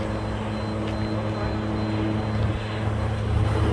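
A steady low mechanical hum at a constant pitch, like an engine or motor running evenly, growing a little louder near the end.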